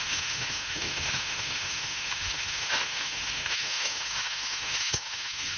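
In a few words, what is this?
frying food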